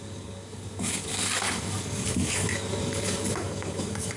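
Kittens scuffling as they play-fight, their claws scratching and rustling on a cardboard box. The loudest scrape comes about a second in, followed by scattered small scratches and taps.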